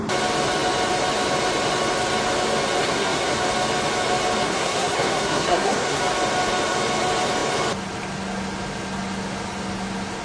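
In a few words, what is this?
backup alarm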